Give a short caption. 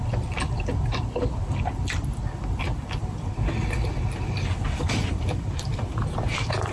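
Eating king crab and crawfish: soft chewing and the crackle of shell being pulled apart by hand, in scattered small clicks.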